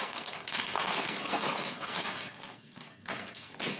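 Plastic packaging crinkling and rustling as it is handled and pulled open, dense at first, then a few separate short rustles near the end.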